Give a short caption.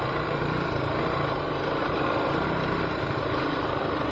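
Off-road vehicle engine running steadily while driving, its pitch rising and falling with the throttle.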